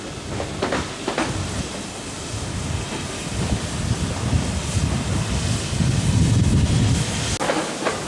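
Steam locomotive 3801, a C38 class Pacific, pulling slowly away with its train, steam hissing steadily from the open cylinder drain cocks. Pairs of sharp chuffs come about a second in and again near the end, and a low rumble swells about six and a half seconds in.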